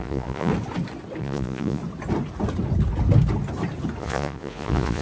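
Wind buffeting the microphone aboard a small boat on open water, coming in uneven gusts.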